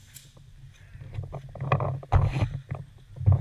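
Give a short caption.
Handling noise on a camera mounted to a paintball marker that is being carried on the move: irregular knocks and thuds over a low rumble.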